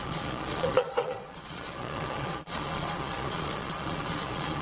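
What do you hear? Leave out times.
Drill press running, boring a 5/8-inch counterbore into a wooden hub.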